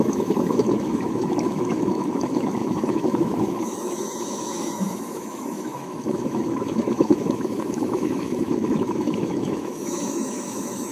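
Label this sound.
scuba regulator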